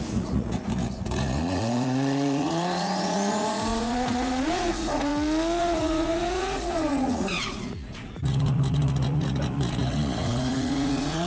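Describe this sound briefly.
Toyota JZ straight-six drag cars revving hard and accelerating. The engine pitch climbs, wavers and drops back several times.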